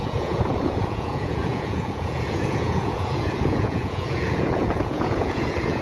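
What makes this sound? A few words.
passenger train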